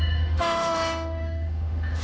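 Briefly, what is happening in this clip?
BNSF freight train passing at a grade crossing: diesel locomotive engines rumble as it approaches.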